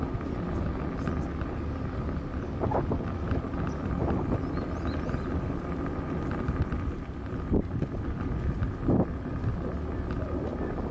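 Wind buffeting the microphone and a steady low rumble of riding over a concrete path, with a few brief knocks.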